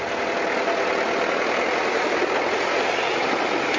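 A pulling tractor's engine running steadily at a level pitch, over a dense wash of noise.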